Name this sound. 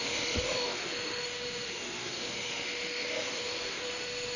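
vacuum cleaner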